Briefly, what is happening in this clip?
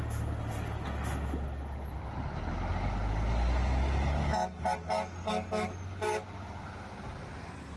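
Semi-truck horns sounding as 18-wheelers pass.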